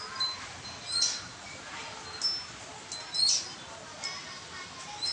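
Oriental magpie-robin giving a series of short, high chirps and whistles, some rising, about a second apart.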